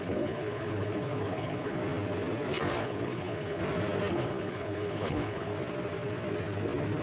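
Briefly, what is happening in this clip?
Cleaver chopping a carrot on a cutting board: four sharp knocks of the blade striking the board, unevenly spaced, over a steady background hum.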